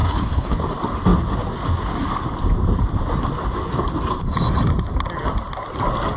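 Wind buffeting the microphone on a boat in choppy sea, with a steady rumble and water washing around the stern. From about four and a half seconds in come a scatter of small sharp clicks.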